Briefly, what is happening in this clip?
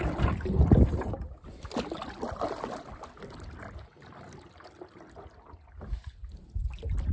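Water sloshing against a canoe in a few uneven swells, with a low rumble of wind on the microphone.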